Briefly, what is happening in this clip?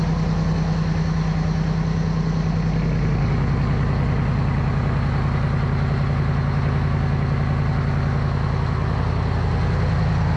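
Engine of a river cargo boat running steadily under way: a constant low drone.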